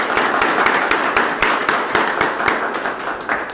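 Applause from a small audience, with loud, regular hand claps close by, about five a second, standing out above it; it dies away about three and a half seconds in.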